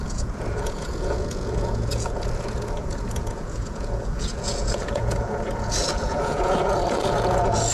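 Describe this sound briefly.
Fusion SE 1800KV brushless motor and gear drivetrain of a Traxxas TRX4 RC rock crawler whirring in several stretches of throttle, with tyres scrabbling and clicking on rock as the truck works over a hard ledge with its bumper dug in.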